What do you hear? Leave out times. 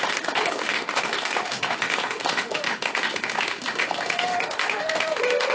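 Audience applauding after a story, a dense, steady patter of many hands clapping.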